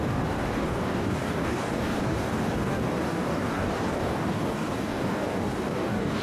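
Ocean surf and wind: a steady rushing wash of waves breaking below a coastal cliff.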